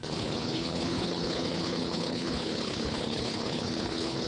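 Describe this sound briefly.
Side-by-side UTV engine revving as the machine spins its tyres in deep mud: a few surges up and down.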